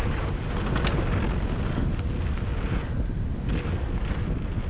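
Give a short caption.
Wind buffeting the microphone of a camera riding on a downhill mountain bike at speed, mixed with the steady noise of tyres rolling over a gravel and dirt track.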